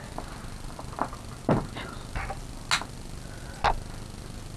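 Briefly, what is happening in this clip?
A few scattered light clicks and knocks from hands handling a tool and objects on a wooden tabletop.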